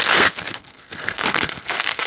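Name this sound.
velcro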